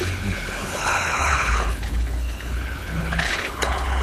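A light tap of a clear plastic cup set down on a table, then faint breathing over a low hum.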